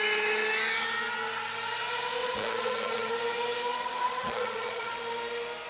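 Ferrari Formula One car's engine at high revs, a continuous high-pitched scream that dips and rises slightly in pitch as the car laps the circuit. It fades as the car moves away near the end.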